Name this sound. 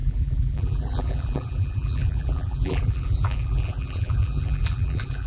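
cricket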